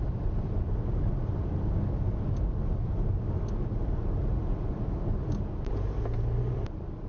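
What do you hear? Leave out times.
Car driving slowly on a narrow road, heard from inside the cabin through a windscreen dashcam: steady engine and tyre rumble.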